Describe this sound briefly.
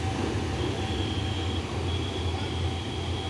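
Train running at a station: a steady low rumble that slowly fades.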